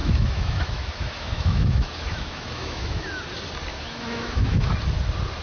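Flies buzzing around a freshly opened buffalo carcass, with two short low thumps, one about two seconds in and one near the end.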